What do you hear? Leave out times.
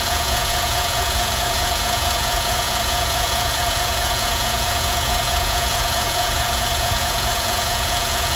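Film projector running steadily, its motor and mechanism giving a constant hum.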